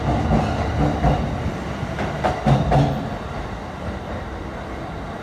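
E259 series Narita Express electric train pulling out, its wheels clacking over rail joints in pairs: one pair at the start and another about two and a half seconds in. The running rumble fades in the second half as the last car moves off.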